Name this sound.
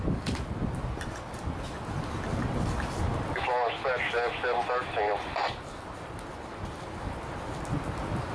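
train horn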